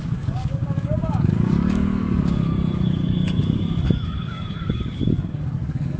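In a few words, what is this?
motorcycle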